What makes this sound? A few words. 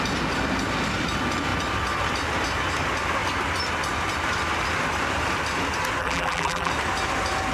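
train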